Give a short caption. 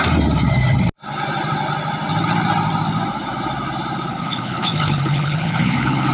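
Off-road buggy's engine revving hard under load as it climbs a steep dirt slope, its pitch rising and falling.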